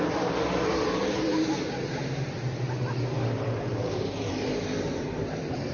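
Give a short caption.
Super stock dirt-track race cars' engines running hard around the oval, the engine notes rising and falling as the cars pass through the turns.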